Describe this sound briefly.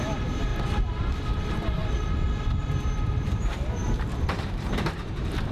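An Alexandria Ramleh line tram and street traffic run continuously at a tram stop.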